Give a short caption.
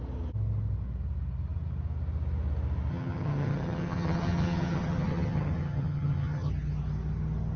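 Car engine running and being revved several times, its pitch rising and falling with each rev.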